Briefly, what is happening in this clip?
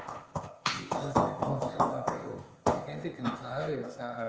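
A metal utensil clicking and scraping against a stainless steel bowl in many quick, irregular taps while mashing and mixing avocado into guacamole. A man's voice can be heard over it in several stretches.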